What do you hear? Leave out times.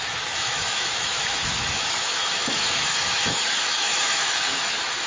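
Steady hiss of steam escaping from a standing GWR 4300 Class Mogul steam locomotive.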